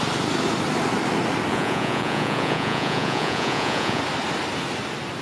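Surf breaking on a sandy beach: a steady, even wash of waves, with a low rumble of wind on the microphone.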